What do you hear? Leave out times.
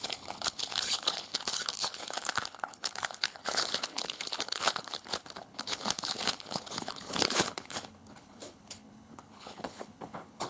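Metallic foil wrapper of a 1996 Fleer Ultra X-Men Wolverine trading card pack being torn open and crinkled by hand.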